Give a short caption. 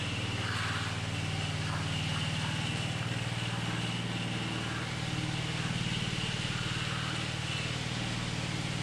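Gasoline power trowel's small engine running steadily while it works the fresh concrete slab, with a hum that holds an even pitch.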